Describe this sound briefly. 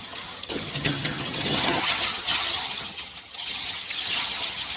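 Plastic bags and packaging rustling and crinkling as they are handled.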